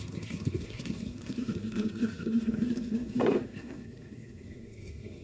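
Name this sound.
pouring water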